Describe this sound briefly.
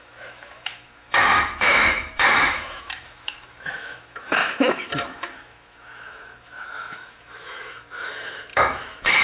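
Hammer blows on metal, each with a short ring.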